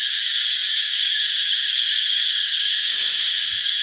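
Loud, steady, high-pitched chorus of insects, a continuous shrill with no breaks.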